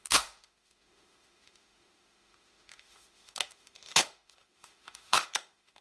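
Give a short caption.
Small white cardboard product box handled and opened by hand, its clear plastic seal strip pulled off: a scattering of sharp clicks and snaps of card and plastic.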